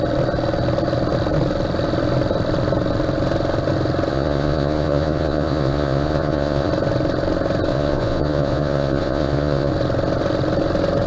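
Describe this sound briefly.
Ural sidecar motorcycle's flat-twin engine running steadily at road speed.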